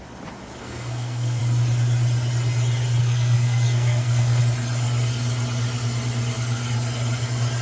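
The 1931 Frigidaire refrigerator's running compressor gives a steady low hum that grows louder about a second in. Behind it is a faint hiss of refrigerant boiling in the evaporator as the system is charged.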